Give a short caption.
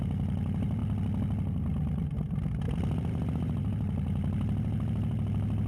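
Demolition derby car's engine idling and being revved up and down several times, heard from the dash cam inside the car.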